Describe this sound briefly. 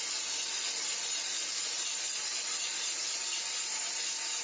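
Cormorant CR600 electric coffee roaster running mid-roast: the drum turning with the beans tumbling inside it, a steady hiss with a faint hum. The beans have not yet reached first crack, so there is no cracking.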